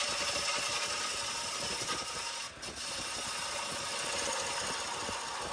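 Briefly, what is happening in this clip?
Bowl gouge cutting the inside of a spinning maple bowl on a wood lathe, over the steady run of the machine.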